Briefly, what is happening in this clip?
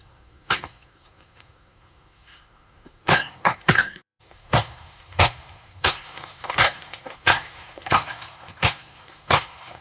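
Sharp hand-tool blows on bamboo: a few scattered knocks.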